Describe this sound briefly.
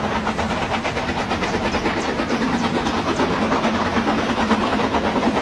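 Two steam locomotives, a DR class 41 and a class 52, running side by side, their exhaust beats chuffing rapidly and overlapping into a continuous churn, with steam hissing.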